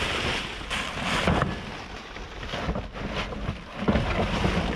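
Clear plastic bags and packaging crinkling and rustling as hands rummage through trash in a dumpster, in uneven bursts.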